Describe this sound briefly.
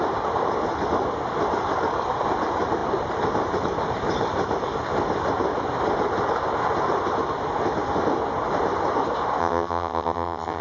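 EMD WDP-4 diesel-electric locomotive passing at speed.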